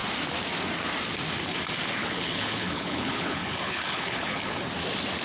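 Steady rushing wind noise on a camcorder microphone on an open ski slope, with a single sharp click about two seconds in.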